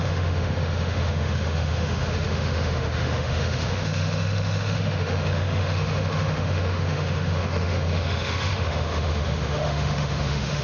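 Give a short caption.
Several race cars' engines idling and running at low speed as the cars roll slowly into position, a steady low drone.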